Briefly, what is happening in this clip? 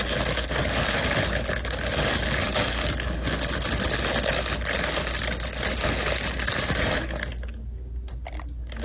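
Plastic bag crinkling and rustling as small glitter ornament balls are picked out of it, in long stretches broken by four short pauses.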